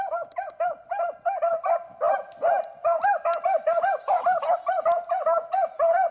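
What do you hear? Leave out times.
Beagles baying on a rabbit's trail: rapid, continuous barking in long runs, with a few short breaks where the hounds fall quiet before picking it up again.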